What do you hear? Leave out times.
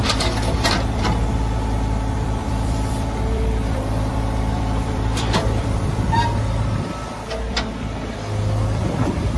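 John Deere 35G mini excavator's diesel engine running while the boom and arm are worked, with scattered clanks and knocks.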